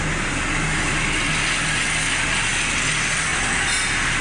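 Steady machinery noise of a metal-fabrication shop floor: an even, loud hiss with a low hum underneath.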